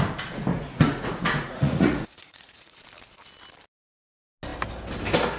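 Irregular knocks and clatter of indoor renovation work and handheld-camera handling. The sound drops out completely for under a second, about four seconds in.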